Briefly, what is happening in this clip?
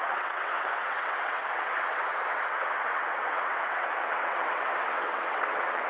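Sea surf washing and foaming over rocks: a steady rushing wash that swells and eases slightly.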